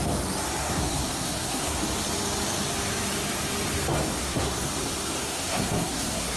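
Automatic plastic-cutlery packaging machine running: a steady hiss and machine hum, with a few short sharp clacks, the loudest about three and a half seconds in.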